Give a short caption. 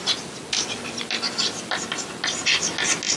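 Chalk scratching on a chalkboard as words are written by hand.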